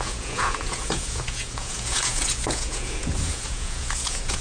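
A paper CD booklet being slid back into its CD case: faint paper rustling with a few light clicks, the sharpest two a little past two seconds in.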